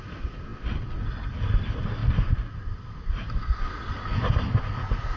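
Wind gusting over the microphone in low, uneven rumbles, over the wash of surf breaking on a sandy beach.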